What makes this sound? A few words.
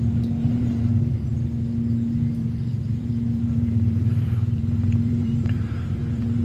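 motor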